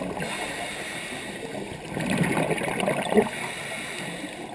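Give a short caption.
Scuba divers' regulator exhalations underwater.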